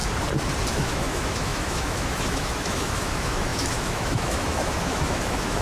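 Steady rain falling, an even hiss, with a few faint ticks of drops here and there.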